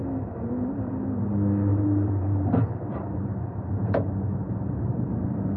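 A vehicle engine running steadily with a low hum, and sharp clicks of a hand tool on metal in a car's engine bay about two and a half seconds in and again, louder, about four seconds in.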